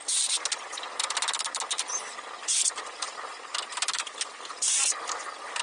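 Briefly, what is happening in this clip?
Irregular scraping and rubbing on bamboo as a bamboo rack is worked by hand: short scratchy strokes.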